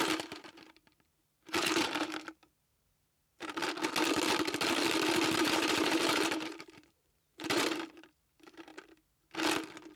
Sound effects > Objects / House appliances
The clatter of ice cubes in a plastic cup. Recorded at a recording studio.
food, restaurant, cold, drink, foley, cup, cubes, kitchen, water, bar, ice, cooking